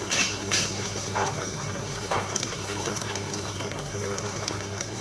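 A pot of meat curry bubbling as it simmers on a gas stove, with many small pops and crackles over a steady low hum.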